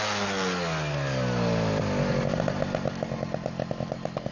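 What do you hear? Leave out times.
Trials motorcycle engine revving up and down in repeated quick blips of the throttle.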